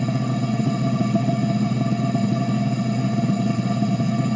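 Propane-air burner in a turbine combustion chamber running steadily: a continuous loud rushing roar with a steady hum.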